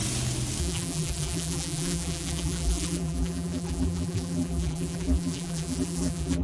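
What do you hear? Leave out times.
Beef steak slices sizzling on a hot teppanyaki steel griddle.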